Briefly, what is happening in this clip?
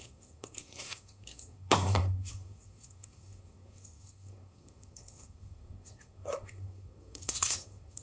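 Sticky glossy slime being pulled out of a plastic tray with the fingers and pressed into a glass dish: wet crackling and tearing sounds in irregular bursts.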